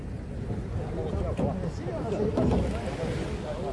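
Indistinct voices of several people talking in the background, with wind rumbling on the microphone.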